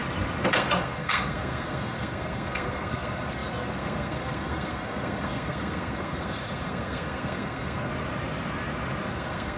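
A door's lever handle and latch clicking a few times as a wooden door is opened. Then birds chirp faintly in two short runs of falling notes over a quiet background.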